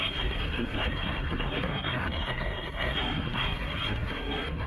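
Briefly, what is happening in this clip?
Many motorcycles and scooters running together in a pack, a steady mass of engine noise heard from a bike riding among them, with faint high tones over it.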